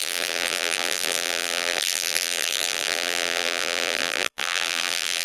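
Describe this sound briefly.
Dry leaf litter and twigs rustling and crackling as chanterelle mushrooms are picked by hand close to the microphone, with a few sharper snaps and clicks.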